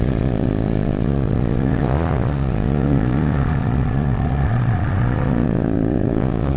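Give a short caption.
KTM 690 Enduro R's single-cylinder engine running under way. Its revs rise in pitch several times as the bike accelerates, dropping back between rises.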